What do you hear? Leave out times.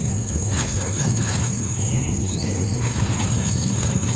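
Steady high-pitched insect chirring, with a few faint clicks scattered through.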